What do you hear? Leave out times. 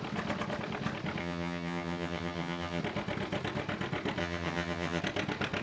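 Antique pulling-tractor engines running on the track.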